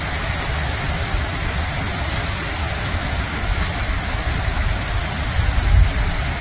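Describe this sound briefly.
Wind buffeting the microphone in low, uneven gusts, over a steady, high-pitched insect chorus.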